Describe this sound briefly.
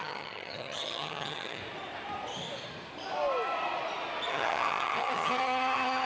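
Game sound in a high school gymnasium: many voices from the crowd and players, with basketball bounces.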